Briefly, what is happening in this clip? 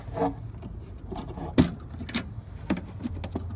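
Scattered clicks, taps and knocks of hands working hardware: the threaded leveling foot of a bike-blender frame being unscrewed and a plastic bin pushed against the frame, with a few sharper knocks. A steady low hum runs underneath.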